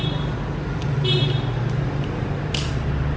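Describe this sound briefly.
Small die-cast metal toy cars clicking and clattering as they are handled in a cardboard box.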